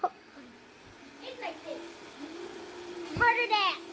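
Young girls' voices making short wordless sounds, then a loud, high squeal that falls in pitch near the end, over a steady low hum that starts about halfway in.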